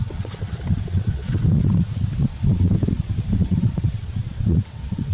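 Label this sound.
wind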